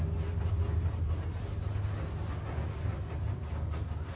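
Small gas blowtorch burning with a steady low roar, heating plastic tubing so it can be bent.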